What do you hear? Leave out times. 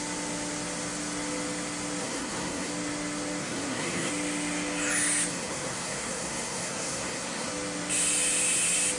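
Multicam MG205 CNC router with a 15 HP spindle running: steady humming tones under a loud hiss.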